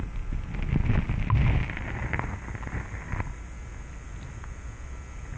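Muffled underwater clicks and knocks, several in the first three seconds or so, then a faint steady hiss, picked up by a submerged GoPro.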